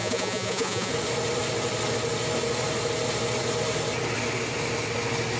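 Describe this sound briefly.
A sawmill running steadily, with a constant loud mechanical drone and hum, as it works a large trembesi (rain tree) log.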